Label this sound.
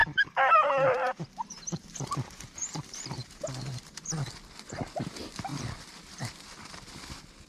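beagle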